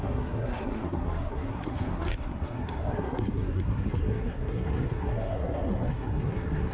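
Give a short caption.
Wind rushing over a bike-mounted camera's microphone, mixed with bicycle tyres rolling on asphalt while riding a highway: a loud, steady low rumble.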